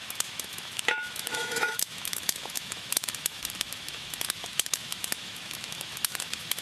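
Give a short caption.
Chopped onions and peppers sizzling in hot fat in a cast iron pot beside a crackling campfire: a dense, even crackle throughout.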